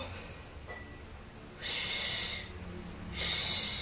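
A woman breathing hard under exertion: two hissing exhalations, the first about halfway through and the second about a second and a half later near the end.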